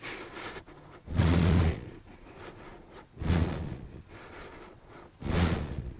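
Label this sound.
breathing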